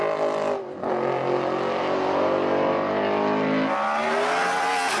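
Race car engine running with a steady drone, broken briefly about a second in, then rising and wavering in pitch, revving, from about four seconds in.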